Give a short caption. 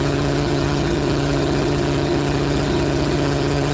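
1965 Owens generator's engine running steadily at a constant speed, fuelled by a mix of oxyhydrogen (HHO) and compressed hydrogen gas.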